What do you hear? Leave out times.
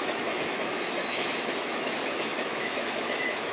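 Ore train of Lake Superior and Ishpeming hopper cars rolling past close by: a steady rumble of steel wheels on rail with irregular clanking and clatter.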